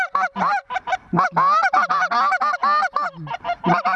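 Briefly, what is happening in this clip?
Several hand-blown goose calls imitating lesser Canada geese, loud and close, sounding rapid, overlapping strings of short honks and clucks, with a few brief pauses.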